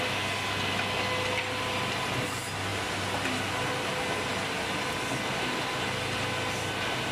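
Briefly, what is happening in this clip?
Automatic wood cutting, drilling and dowel-inserting machine running.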